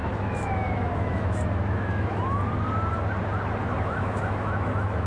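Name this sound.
siren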